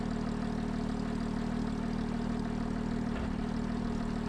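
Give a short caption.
Porsche 997.1 GT3 RS with its 3.6-litre Mezger flat-six and centre-muffler-delete exhaust approaching, engine note falling as it slows.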